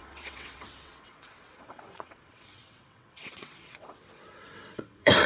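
Pages of a large hardcover art book being handled and turned: faint paper rustles and small taps, then one loud paper flap as a page is flipped near the end.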